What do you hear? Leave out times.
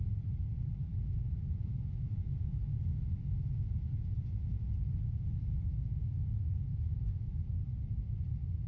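Steady low rumble of engine and airflow noise inside the cabin of a Boeing 777 airliner on approach.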